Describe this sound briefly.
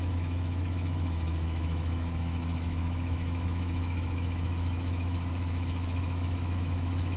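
1986 Ford F-150 pickup's engine running steadily as the truck drives along at an even speed, heard from inside the cab as a deep, steady drone.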